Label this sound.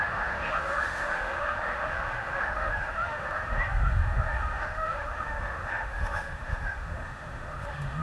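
goose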